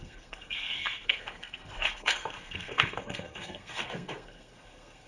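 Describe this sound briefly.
Kittens scampering and tussling.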